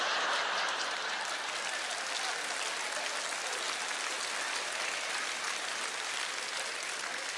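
Large audience applauding, loudest at the start and slowly tapering off.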